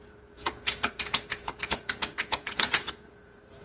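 A deck of tarot cards being shuffled by hand: a fast run of crisp card flicks and snaps that starts about half a second in and stops after about two and a half seconds.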